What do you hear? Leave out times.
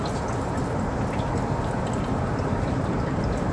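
Steady low rumble of an Airbus A380's four turbofan engines on final approach, growing slightly louder as it comes in. Faint scattered clicks sound over it.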